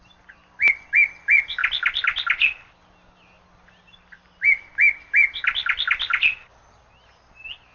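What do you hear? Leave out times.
Lutino peach-faced lovebirds chirping in short bouts.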